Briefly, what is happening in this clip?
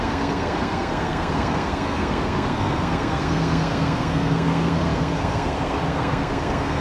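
Jet airliner engines.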